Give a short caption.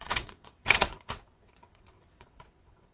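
Plastic food package crinkling and rustling in irregular bursts as it is pulled at and bitten to tear it open.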